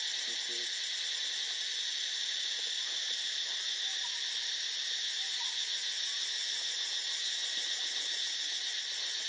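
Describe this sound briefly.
Steady, high-pitched insect chorus of the forest canopy, a continuous shrill drone with a fast pulsing buzz.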